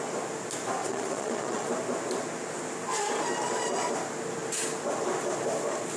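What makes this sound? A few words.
slurping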